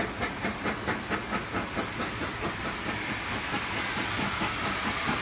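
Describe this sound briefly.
GWR Castle Class 4-6-0 No. 4079 'Pendennis Castle', a four-cylinder steam locomotive, working steam as it approaches.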